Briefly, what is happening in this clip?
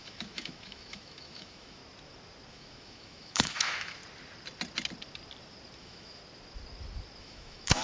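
Single shots from two .22LR bolt-action rifles, a Savage B22 Precision and a Vudoo V22, fired one at a time at irregular intervals, about seven sharp cracks in all.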